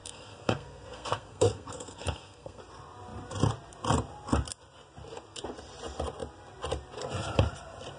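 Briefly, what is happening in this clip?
Handling and tool noise on a leather work boot being worked to get its sole off: irregular clicks, knocks and scraping.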